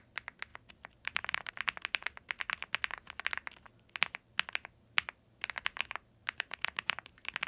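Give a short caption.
Fast typing on a Zoom75 mechanical keyboard: dense runs of key clicks and keycap clacks, broken by short pauses.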